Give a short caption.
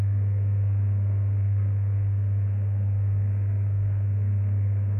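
A steady low hum on one unchanging pitch, with nothing else heard over it.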